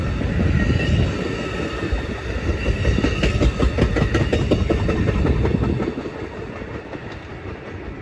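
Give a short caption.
Amtrak diesel passenger train departing.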